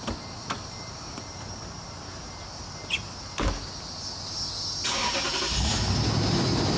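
A few light clicks, then a pickup door shuts with a sharp knock about three seconds in. About two seconds later the Toyota Tundra's engine cranks, starts and settles into a steady idle.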